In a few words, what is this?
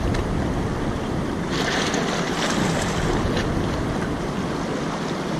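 wind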